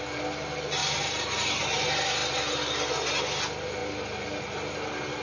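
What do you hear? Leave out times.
Spindle sander running steadily while a bow limb is pressed against its sanding drum.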